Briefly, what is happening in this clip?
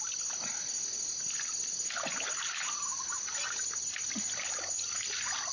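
Bare feet wading through a shallow, muddy stream: water splashing and trickling around the legs.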